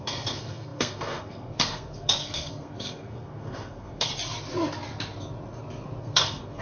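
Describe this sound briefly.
A pot of meat sizzling with a dense fine crackle.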